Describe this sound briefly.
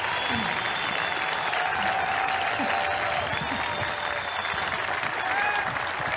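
Large crowd applauding steadily, with scattered voices calling out over the clapping.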